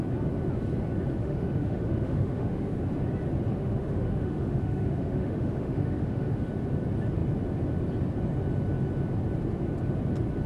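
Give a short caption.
Airplane cabin noise in steady flight: a constant low rumble and rush of air that never changes, with a faint thin steady tone above it.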